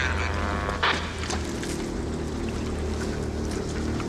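Idling car engine: a steady low hum, with one short spoken word about a second in.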